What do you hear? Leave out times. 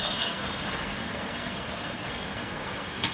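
Steady market background noise.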